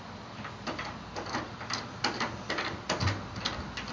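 Irregular light clicks and knocks of hand work at a table saw, as a board is set against the rail and a hold-down is fitted and tightened. The clicks come faster in the second half.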